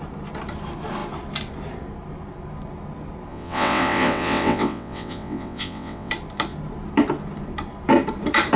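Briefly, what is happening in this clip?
Hands handling a boxed model airliner and its plastic and cardboard packaging.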